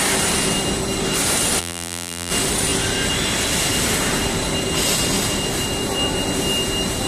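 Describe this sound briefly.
Industrial machinery of a metal coil laminating line running.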